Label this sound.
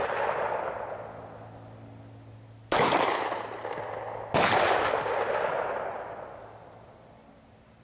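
gunshot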